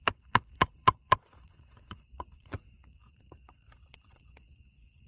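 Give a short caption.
Wooden baton knocking on the spine of a Wood Steel Knives Snake Eater knife, batoning the blade down through a rattlesnake's neck into a wooden stump.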